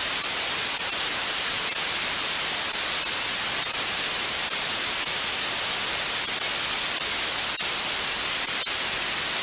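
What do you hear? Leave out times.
Steady white noise: an even, unchanging hiss, strongest in the high end.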